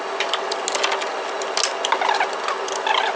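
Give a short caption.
Scattered clicks and clinks of hand tools on metal over a faint steady hum.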